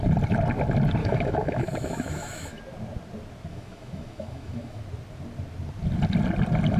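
Scuba diver breathing underwater through a regulator: a loud burst of exhaled bubbles with a brief hiss a little after the start, and another near the end.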